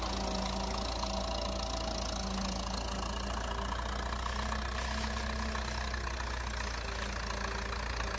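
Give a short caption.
1935 Minneapolis-Moline Twin City FTA tractor engine running steadily under load, pulling a three-bottom plow.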